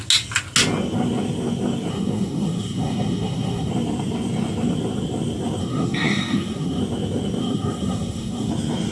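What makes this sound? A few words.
torch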